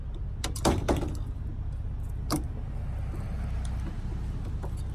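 A few sharp clunks and clicks of a pickup truck's tailgate hardware being worked by hand, a cluster about a second in and one more a little later, over a steady low rumble of wind on the microphone.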